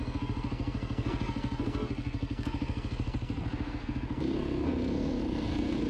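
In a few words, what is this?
dirt bike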